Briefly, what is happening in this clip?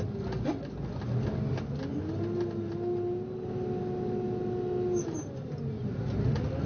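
Motor grader's diesel engine running, heard from inside the cab, with a steady whine over the engine note.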